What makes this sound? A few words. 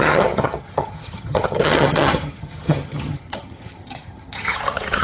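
pouring water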